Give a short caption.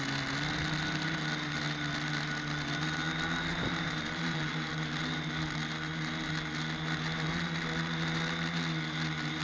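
Brushless motors and propellers of a Deadcat-frame quadcopter whirring steadily in flight. The pitch dips and recovers a few times with throttle, and a thin steady high whine runs above it.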